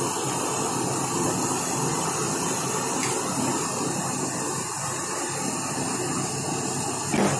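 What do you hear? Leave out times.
Steady hiss, with a few sharp metal clinks as a steel ring is handled against the steel steamer pot.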